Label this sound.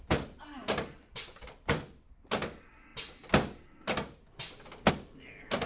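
chiropractic table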